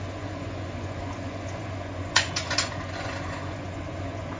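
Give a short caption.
Steady low hum of a pot of fish curry on the stove, with faint simmering.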